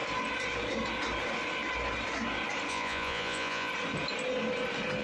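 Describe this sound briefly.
Small multi-purpose claw-mill shredder for Tetra Pak cartons running steadily: a continuous mechanical whir with a faint steady hum over it.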